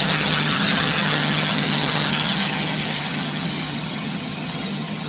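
Hot milk poured onto vermicelli fried in ghee in a hot karahi, sizzling and hissing with steam. The hiss fades over the last few seconds, and a steady low hum runs underneath.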